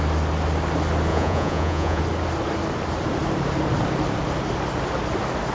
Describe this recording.
Cicadas sound, Traffic Sound, Stream, Very hot weather, Zoom H2n MS+ XY